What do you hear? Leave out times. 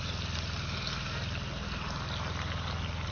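Gravy poured in a steady stream from a plastic jug onto lamb chops in a frying pan: a soft, even pouring trickle over a steady low hum.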